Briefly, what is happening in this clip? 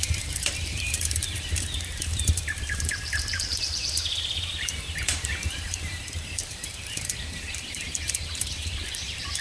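Wood campfire crackling.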